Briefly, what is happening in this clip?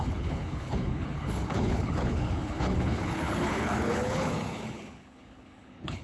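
Mack LR front-load garbage trucks working carts: the diesel engine revving up to drive the hydraulics, with a rising and falling whine, and repeated clanks and bangs as the arm grabs and dumps the carts.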